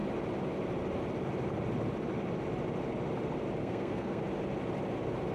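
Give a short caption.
A sailing catamaran's engine running steadily as the boat motors under way with its sails down, a steady drone with several held tones.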